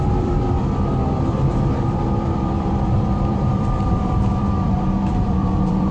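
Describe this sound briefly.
Volvo Ailsa double-decker bus's front-mounted Volvo TD70 turbocharged six-cylinder diesel heard from on board, pulling hard as the driver thrashes it, its note rising and falling gently with road speed.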